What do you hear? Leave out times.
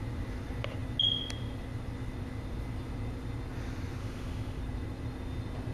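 Steady low machine hum throughout.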